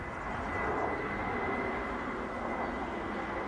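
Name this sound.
ambient rumble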